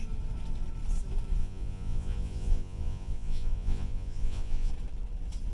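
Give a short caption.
Bus engine and tyre noise heard from inside the cabin while driving: a steady low rumble.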